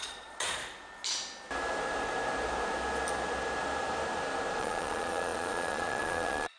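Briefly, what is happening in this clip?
Angle grinder cutting steel in several separate runs, its disc whining steadily in the longest one.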